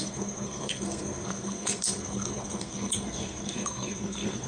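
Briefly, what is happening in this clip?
Close-miked wet chewing and lip-smacking of a person eating rice and curry by hand.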